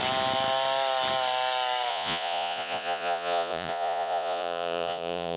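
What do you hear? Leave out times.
Stihl 070 two-stroke chainsaw ripping a log lengthwise into planks, its engine pitch rising and falling over and over as the bar is worked along the cut.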